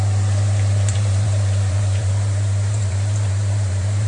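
A steady low hum, the loudest sound, over the faint sizzle of meatballs frying in a pan of hot oil.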